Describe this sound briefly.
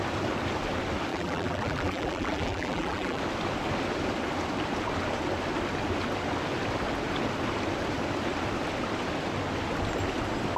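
A rocky mountain headwater stream rushing and splashing over rocks, a steady, even rush of water.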